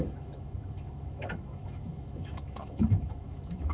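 A steady low hum, with a few faint clicks and rustles as monofilament fishing line and hooks are handled.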